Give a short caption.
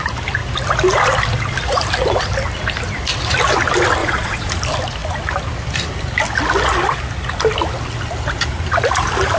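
Footsteps wading through shallow creek water.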